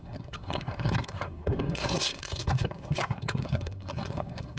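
Clear plastic blister packaging being handled and flexed, crackling and scraping irregularly with a few sharper clicks.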